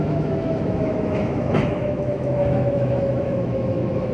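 Elevated electric metro train running, heard from inside the carriage: a steady rumble with a thin whine slowly falling in pitch, and a single sharp clack about one and a half seconds in.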